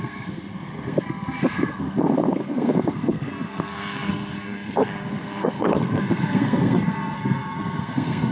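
Distant propeller tow plane running steadily as it tows a glider aloft, a faint even engine tone. Irregular swells of wind noise on the microphone come and go over it, loudest about a third of the way in and again past the middle.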